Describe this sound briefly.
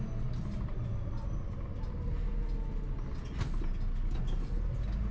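6.9-litre turbo diesel engine of a 2004 MAN 12.223 SLF city bus running under way, heard from the driver's cab.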